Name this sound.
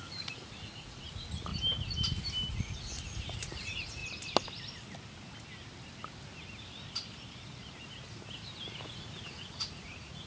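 birds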